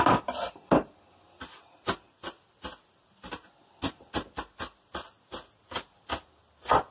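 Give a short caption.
Kitchen knife chopping red onion on a wooden cutting board: a run of sharp knocks, a few irregular heavy ones first.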